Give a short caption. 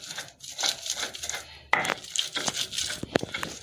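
A stone grinding stone (lohoro) rubbed and rocked back and forth on a flat stone slab (silauto), crushing ingredients into paste with rapid gritty scraping and knocking strokes. The grinding comes in three long runs.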